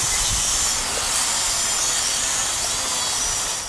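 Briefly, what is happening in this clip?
Steady wind hiss on the microphone, with a faint thin high tone running through it.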